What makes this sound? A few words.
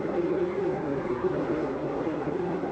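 airliner cabin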